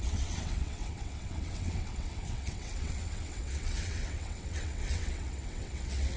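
Double-stack container freight train wagons rolling past close by: a steady heavy rumble of steel wheels on the rails, with scattered clicks from the wheels and a faint steady high whine.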